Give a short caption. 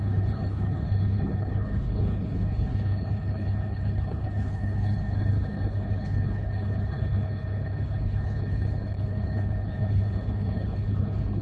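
Steady, loud drone of a helicopter in flight heard from inside the cabin: a low hum with several thin whining tones held steady above it.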